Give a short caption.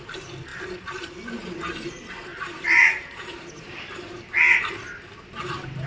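Milk squirting in quick soft strokes into a steel pail as a water buffalo is hand-milked.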